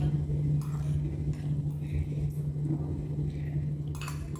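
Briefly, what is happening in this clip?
Metal spoon clinking and scraping against a ceramic rice bowl during eating, in many short irregular clicks, over a steady low hum.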